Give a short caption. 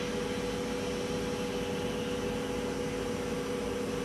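CNC machining centre spindle running a small end mill through a finishing cut, heard as a steady whine with a few held tones under an even hiss from the nozzle.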